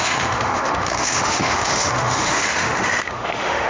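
A steady, crackly scraping and rustling noise lasting about three seconds, which cuts off suddenly.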